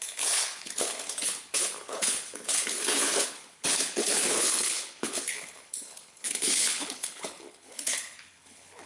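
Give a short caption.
Dr. Martens Jadon platform boots stomping on and crushing a Bugatti model toy car.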